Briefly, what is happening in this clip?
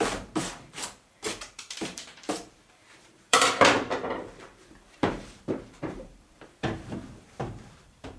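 Plywood floor sheet being handled and worked into place on a bus floor frame: an irregular run of wooden knocks, thumps and short scrapes.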